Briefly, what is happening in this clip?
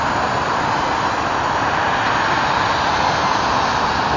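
Steady hum of a Skydio R1 quadcopter's propellers in flight, over a broad outdoor noise.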